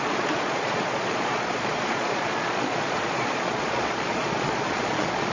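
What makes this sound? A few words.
ambient noise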